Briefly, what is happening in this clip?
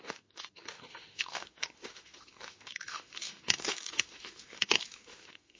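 Close-miked crunching and chewing of pani puri: crisp fried puri shells, filled with mint water, cracking as they are bitten. The crackles come in irregular clusters with short quieter pauses between mouthfuls.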